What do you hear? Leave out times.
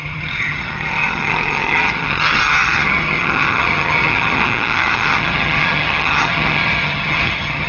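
Racing ATV (quad) engine heard up close from on board, revving and backing off again and again with the throttle as it is ridden hard over rough trail.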